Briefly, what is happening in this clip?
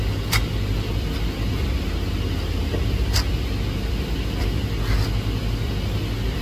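Metal putty knife spreading wood filler over a wooden board: a steady soft scraping over a low rumble.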